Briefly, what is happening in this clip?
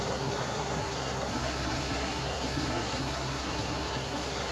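Ursus C-360 tractor's four-cylinder diesel engine running steadily under load while pulling a four-furrow plough through the soil, heard from inside the cab.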